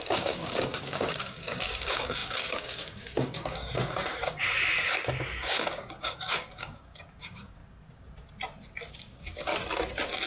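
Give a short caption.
Plastic packaging crinkling and crackling as hands work a small vinyl figure out of its bag, with many sharp crackles.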